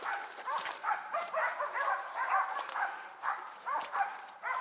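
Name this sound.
dog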